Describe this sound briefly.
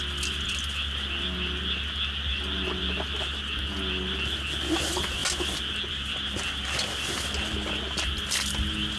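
A faint evening chorus of frogs by the water: a steady high trill throughout.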